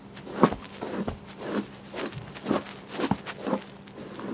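A hairbrush pulled repeatedly through thick, curly hair close to the microphone, in short strokes about two a second.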